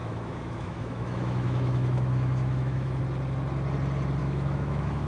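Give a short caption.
Heavy truck's diesel engine heard from inside the cab while driving slowly on snow, running steadily with its pitch rising and falling several times as the throttle changes.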